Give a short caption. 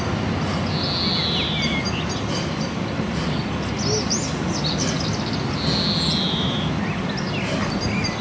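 LNER A4 three-cylinder Pacific steam locomotive working a train, a steady low rumble of exhaust and running gear with no separate beats picked out.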